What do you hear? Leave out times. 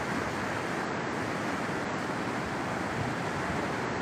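Flood-swollen river water rushing fast, a steady, even noise with no let-up.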